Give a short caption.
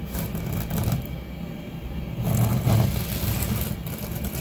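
Handling noise of a 3D-printed PLA figure being turned on a wooden desk.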